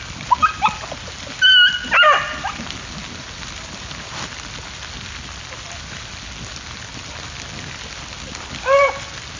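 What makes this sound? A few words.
beagle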